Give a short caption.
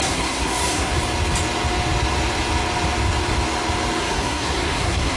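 Steady drone of running shop machinery, with several constant hum tones over a low rumble.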